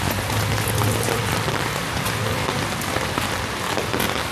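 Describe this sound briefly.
Steady rain falling.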